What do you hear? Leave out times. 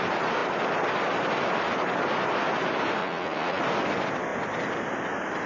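Steady rushing roar of wind and aircraft noise, as heard from a plane or helicopter in flight.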